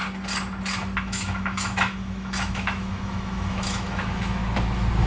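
Sharp metallic clicks, about two or three a second and unevenly spaced, of a ratchet wrench turning a nut down onto the center motor-mount stud of an outboard motor. A steady low hum runs underneath.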